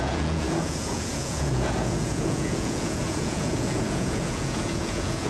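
Cab noise on the footplate of the Peppercorn A1 Pacific steam locomotive 60163 Tornado on the move: a loud, steady mix of running rumble and rattle, with a low hum in about the first two seconds.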